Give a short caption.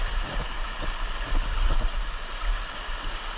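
Stream water rushing and gurgling steadily.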